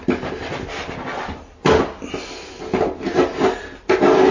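Vinyl sheet flooring being slit with a hook-blade utility knife: scraping, rasping cuts with one sharp knock about two seconds in.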